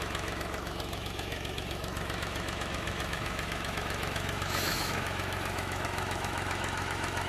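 Tractor's diesel engine running at a steady speed, with a short burst of noise about four and a half seconds in.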